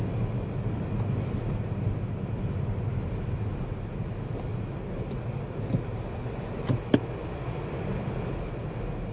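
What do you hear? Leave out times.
2023 Jeep Compass 1.5 e-Hybrid driving on a snowy road.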